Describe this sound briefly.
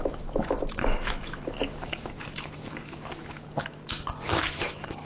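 Close-up chewing and biting of spicy tteokbokki with rice cakes, fish cakes and boneless chicken feet in thick sauce: a steady run of short, wet clicking mouth sounds.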